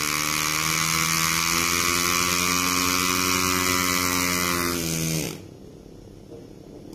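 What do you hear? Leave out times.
Steve Lindsay Classic pneumatic graver handpiece, run from a foot pedal, its piston hammering the graver into a brass plate.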